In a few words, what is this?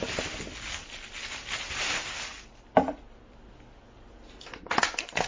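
plastic bag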